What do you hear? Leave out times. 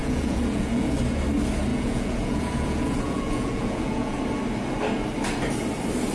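Passenger train pulling slowly away from a station, heard from its rear carriage.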